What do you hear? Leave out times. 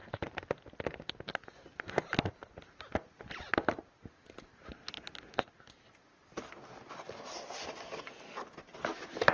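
Adhesive tape being peeled off a cardboard box, crackling and tearing in irregular stretches, mixed with knocks and rustles of the cardboard being handled.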